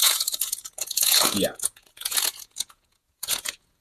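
Foil wrapper of a Topps baseball card pack being torn open by hand, in a few irregular rips and crinkles.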